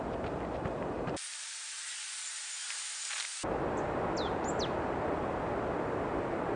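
Steady rushing outdoor hiss. About one and a half seconds in, the low part of it drops out for two seconds and leaves only a thin high hiss. About four and a half seconds in come two short, high chirps that fall in pitch.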